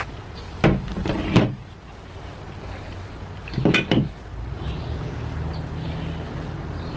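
Dishes knocking on a table: two sharp knocks a little over half a second in, as a plate of hot dogs is set down, then a quick pair of knocks about halfway through. A low steady rumble sets in after that.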